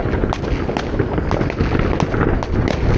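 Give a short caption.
New Year's Eve fireworks and firecrackers going off all around in a continuous crackle of bangs and deeper booms.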